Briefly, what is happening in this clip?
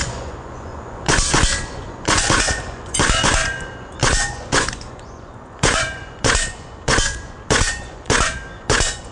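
Tokyo Marui Glock 17 Gen4 gas blowback airsoft pistol firing, each shot a sharp crack.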